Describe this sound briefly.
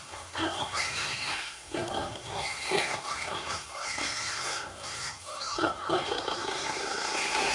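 A group of pigs grunting and oinking irregularly.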